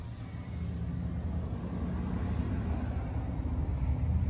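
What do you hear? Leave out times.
Car driving slowly, heard from inside: a low hum with a few faint clicks.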